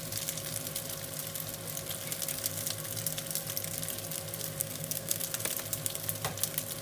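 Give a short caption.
Egg fried rice sizzling in a nonstick frying pan while a spatula stirs and scrapes it.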